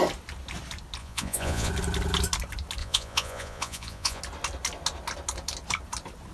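Quick, irregular clicking and rattling of hobby paint dropper bottles being handled and shaken, with a short low hum about one and a half seconds in.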